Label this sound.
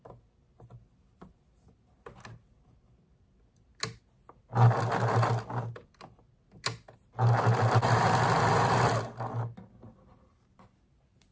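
sewing machine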